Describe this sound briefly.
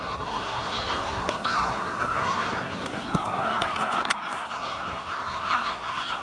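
A large flock of geese flying overhead, many birds honking at once.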